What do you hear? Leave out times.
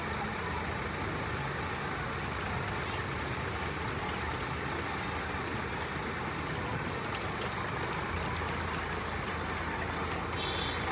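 Steady noise of a vehicle engine idling, a low rumble with a hiss over it.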